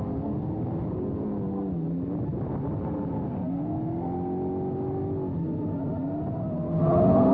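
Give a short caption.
Drift car engine revving hard in bursts while the car slides, heard from a roof-mounted camera.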